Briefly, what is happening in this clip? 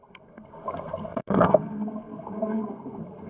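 Underwater audio from a camera held just below the surface: water gurgling and sloshing around it in uneven surges, with a steady underlying hum and many irregular sharp knocks.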